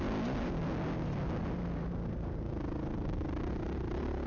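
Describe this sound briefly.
Motocross bike engine heard from an onboard camera, revving up and down repeatedly as the rider throttles on and off around a dirt track. A loud rushing noise of wind on the microphone runs under it.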